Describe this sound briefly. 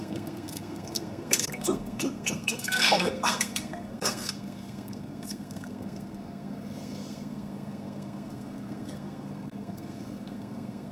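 Steel ladle and chopsticks clinking against a metal stockpot and plate while braised fish pieces and sauce are dished out.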